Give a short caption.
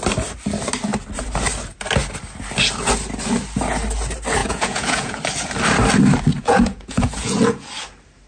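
Shrink-wrapped headphone box being handled and shifted on a wooden tabletop.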